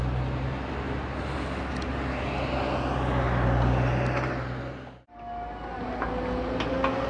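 Diesel engine of heavy construction machinery running steadily, a loud low drone. About five seconds in it cuts off suddenly, giving way to a quieter machine whine that sinks slightly in pitch, with a few light clicks.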